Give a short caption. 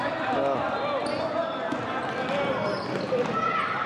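Gym crowd chatter during a youth basketball game, with a basketball bouncing on the hardwood floor throughout.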